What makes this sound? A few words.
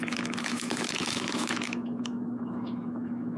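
plastic bag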